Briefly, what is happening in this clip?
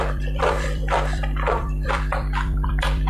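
Close-up eating of golgappa (pani puri): crisp hollow puris cracking and crunching as they are bitten, with chewing, slurping of the spiced water and splashes as puris are dipped into the bowl of pani. Many small crackles throughout, with a few louder bites, over a steady low hum.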